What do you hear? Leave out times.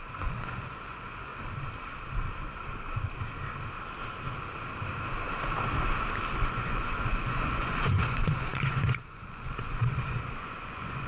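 Whitewater of a steep mountain creek rushing and splashing around a kayak, heard from a helmet-mounted action camera.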